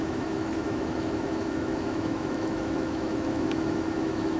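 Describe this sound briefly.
A steady machine hum, slowly growing a little louder, with a few faint clicks.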